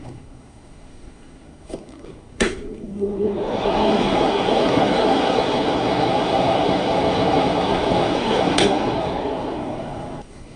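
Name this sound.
parts dryer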